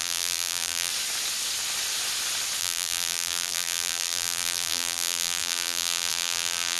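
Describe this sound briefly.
Ash gourd pieces sizzling steadily in hot oil in a kadai.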